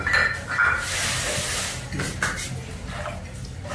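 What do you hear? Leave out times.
Metal spoon clinking against a bowl as spices are spooned in, a few short sharp clinks.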